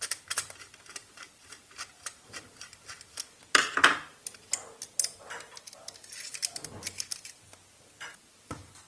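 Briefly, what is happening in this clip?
Screwdriver tightening the brass terminal screws of modular switches on a plastic switch board as the phase wire is fastened to their input terminals: irregular small clicks and ticks of metal on screw and plastic.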